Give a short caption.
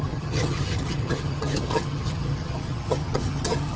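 Metal spatula clinking and scraping against a wok in quick, irregular taps, over a steady low rumble, with brief snatches of voices.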